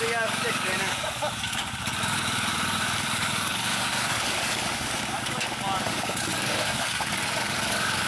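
Honda ATV's single-cylinder engine running under load as the quad drives through deep mud, picking up revs about one and a half seconds in and staying up.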